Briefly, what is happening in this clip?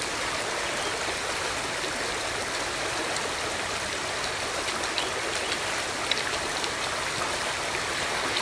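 Steady rush of flowing creek water.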